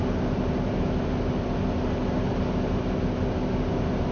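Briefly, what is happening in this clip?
Interior sound of a 2008 New Flyer D40LFR diesel transit bus under way: a steady engine and drivetrain drone with road noise, heard from inside the passenger cabin.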